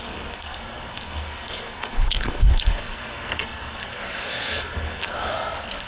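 Close-miked chewing and small mouth clicks while eating sauced fried chicken wings, with a short cluster of louder knocks and clicks about two to three seconds in.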